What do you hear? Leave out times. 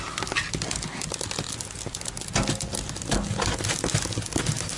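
Wood fire burning in a small stone stove's firebox, crackling with irregular sharp pops over a low steady hum.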